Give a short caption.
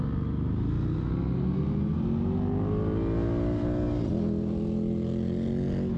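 Yamaha MT-09 SP's inline three-cylinder engine, heard from the rider's seat, repeatedly revving up under acceleration and falling back off the throttle for the bends.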